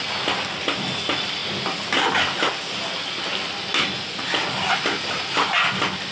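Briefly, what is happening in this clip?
Metal spoon stirring and scraping chicken curry in a metal kadai over a steady sizzle.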